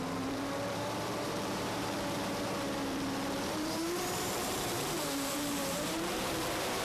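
Drag racing cars, one of them a twin-turbocharged big-block Camaro, run hard at the starting line and launch down the strip. A loud, steady engine roar wavers in pitch, and a high whistle comes in about halfway through.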